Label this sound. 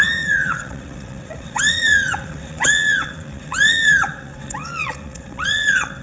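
kitten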